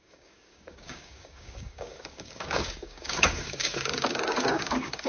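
Handling sounds of a curtain and window being moved by hand: rustling with scattered clicks and knocks, starting faint and growing louder after about a second.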